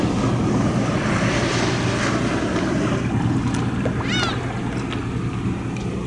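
Wind on the microphone and waterside noise over a steady low hum of ship engines across the harbour. About three and a half seconds in, a single short high call rises and falls.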